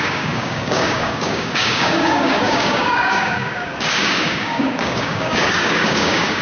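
Inline hockey play: thumps and knocks of sticks and puck against the boards, and skate wheels rolling and scraping on the court, in a large echoing hall, with faint shouts.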